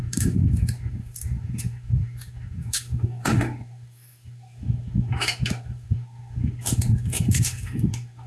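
Bench handling noise: scattered clicks, taps and low thumps as a small taped circuit board and metal hand tools are handled on a rubber work mat. The clicks are busier and louder in the second half, over a steady low hum.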